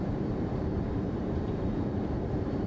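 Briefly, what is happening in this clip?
Airbus A330-300 cabin noise on descent into landing: a steady rush of airflow and engine noise with a low rumble.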